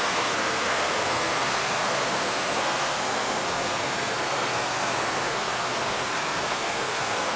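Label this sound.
creek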